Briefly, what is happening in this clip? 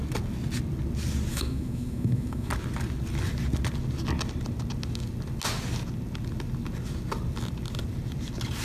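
Hands handling a Coach small leather wallet: cards sliding in its card slots and paper dollar bills rustling into the bill compartment.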